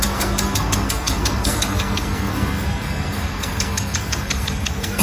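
A run of quick, light clicks, several a second, over a steady low hum, with one louder sharp sound near the end.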